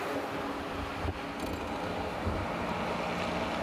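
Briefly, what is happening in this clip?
Heavy lorry diesel engines running, a steady drone with a held low hum.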